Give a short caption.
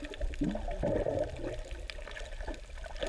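Water sloshing and gurgling heard underwater, muffled and low, with scattered sharp clicks.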